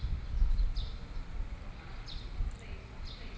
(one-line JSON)
{"title": "協天宮, 頭城鎮大坑里 - In the temple plaza", "date": "2014-07-29 12:48:00", "description": "In the temple plaza, Traffic Sound, Birdsong, Small village, Hot weather", "latitude": "24.86", "longitude": "121.83", "altitude": "7", "timezone": "Asia/Taipei"}